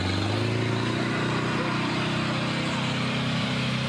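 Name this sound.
SUV engine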